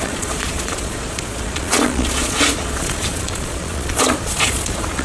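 Soft butter slime being folded and pressed by hand, with a faint, steady sizzly crackle of tiny air pockets popping. Louder squishes come about two seconds in and again just after four seconds.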